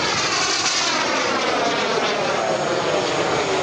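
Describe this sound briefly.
Small gas-turbine engines of radio-control scale model jets whining and rushing as they fly past, the sound sweeping down and back up with each pass.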